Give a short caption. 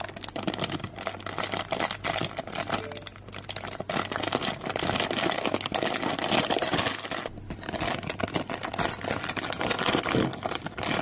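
Handling and opening a small cardboard toy box, with scattered taps and clicks.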